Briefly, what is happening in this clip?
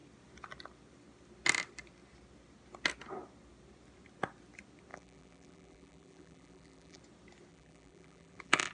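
Tiny ice cubes being pushed out of a frozen silicone pop-it mold, giving scattered sharp clicks and clinks as they pop free.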